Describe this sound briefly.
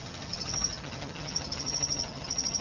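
Steady low rumble inside a running tour bus, with a fast, high-pitched chattering that comes and goes in short runs.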